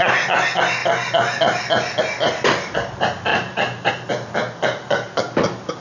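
A man laughing hard, a long run of quick ha-ha pulses about five a second that slow and fade toward the end. A sharp click comes about two and a half seconds in.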